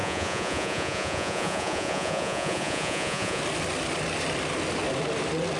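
Engines of a pack of small oval-track race cars running together at racing speed: a steady, unbroken din with several engine notes wavering up and down as the cars go round.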